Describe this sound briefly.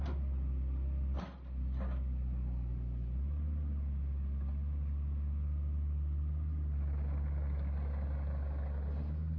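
JCB 8080 midi excavator's diesel engine running with its note stepping up and down as the hydraulics take load while the machine slews and works its boom, with several sharp knocks and clunks along the way.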